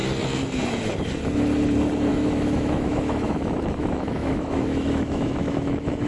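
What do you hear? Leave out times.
Beker Cross 150cc motorcycle's single-cylinder engine running under way, heard from the saddle over a steady hiss.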